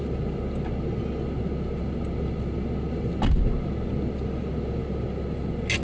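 Car engine idling, heard from inside the cabin as a steady low rumble, with a car door shutting once about three seconds in and two sharp clicks later. The rumble stops just before the end.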